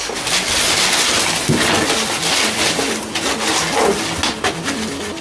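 Rustling and scraping of packaging as a hand rummages through a large cardboard box, with scattered knocks of items against the cardboard; the sharpest knock comes about four seconds in.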